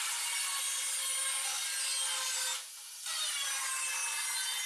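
Angle grinder with a cutting disc slicing through thin galvanized steel sheet: a steady, high-pitched grinding whine. It drops off briefly about two and a half seconds in, then resumes and stops just before the end.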